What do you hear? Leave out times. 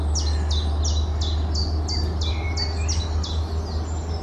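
Several songbirds singing outdoors in spring, with quick repeated high notes and trills overlapping throughout.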